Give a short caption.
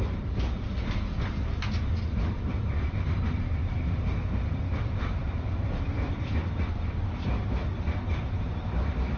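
Onboard sound of an LVS-86K articulated tram running along its track: a steady low rumble of wheels on rail.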